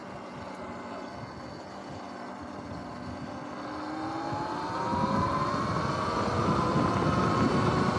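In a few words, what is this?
electric dirt bike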